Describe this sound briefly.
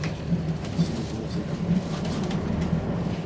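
Bus engine running steadily, heard from inside the passenger cabin as the bus moves slowly.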